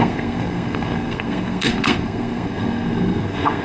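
Three sharp clicks from handling the small LED lights of a jewelry photography setup: one just after the start and two close together about two seconds in, over a faint steady hum.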